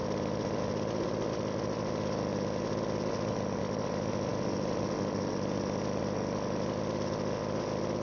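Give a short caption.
An engine running steadily.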